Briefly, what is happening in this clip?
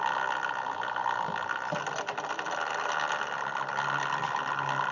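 A small motor running steadily, a continuous mechanical whir with a few faint clicks scattered through it.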